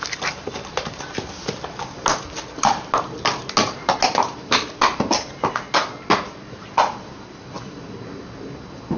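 A horse's hooves clopping on a concrete yard as it walks, a run of sharp irregular knocks that stops about six and a half seconds in.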